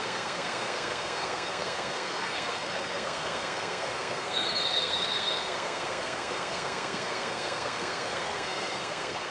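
Steady rushing outdoor forest ambience, an even hiss like distant running water, with a bird giving one short high call about four seconds in. The sound cuts off suddenly near the end.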